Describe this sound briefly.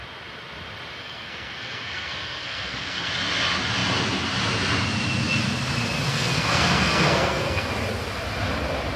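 Jet airliner engines on the runway, swelling to a loud roar with a whine that slowly falls in pitch as the aircraft passes.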